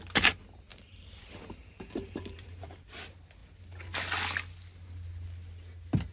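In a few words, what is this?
digging stick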